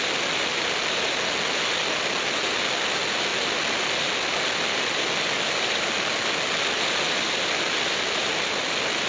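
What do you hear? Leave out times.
Steady rushing airflow and engine noise of a light propeller aircraft in level flight, an even roar with no distinct engine tone and no change in level.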